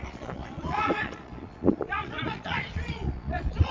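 Footballers shouting to each other on the pitch during a match, with a single thud a little under two seconds in.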